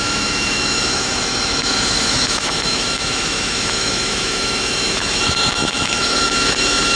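Live milling tool on the turret of a Nakamura-Tome WTS-150 CNC turning center spinning at about 2,500 RPM: a steady whine made of several high tones over a hiss, with a few light clicks.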